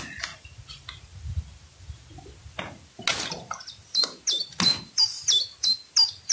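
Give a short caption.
A songbird singing two bouts of quick, high, repeated falling notes, with a few sharp clicks between the bouts.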